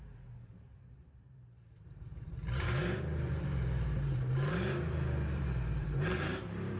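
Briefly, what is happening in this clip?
Hummer H2's V8 exhaust through a custom dual-mode muffler, revved repeatedly. It starts in quiet mode with the vacuum valve closed.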